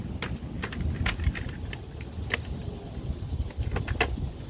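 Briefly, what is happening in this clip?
Irregular sharp clicks and light metallic clinks of a landing net and its frame and handle being handled while the catch is hooked up for weighing, over a low wind rumble on the microphone.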